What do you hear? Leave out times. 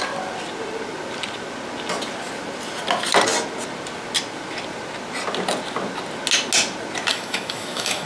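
Small plastic cable connectors being pushed by hand onto the circuit board of a Xerox Phaser printer's control-panel bezel: faint, scattered clicks and rubbing.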